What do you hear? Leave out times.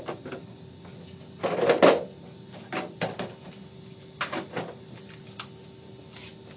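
Cordless drill-driver running in three bursts against the sheet-metal firewall, its motor whine rising and falling as the trigger is worked.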